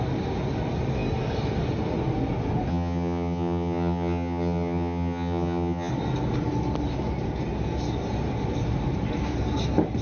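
Delhi Metro train running along an elevated track, heard from inside the carriage: a steady rumble of wheels and running gear. A single sharp click sounds about nine and a half seconds in.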